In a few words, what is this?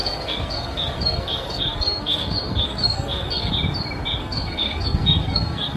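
bird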